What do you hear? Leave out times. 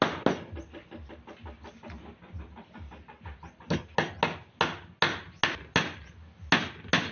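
Hammer driving nails into a plywood sheet on a wooden bed frame.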